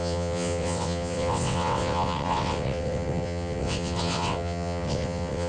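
A paintbrush being rinsed in a plastic cup of water: small splashes, drips and light taps of the brush against the cup, in two short flurries, over a faint steady hum.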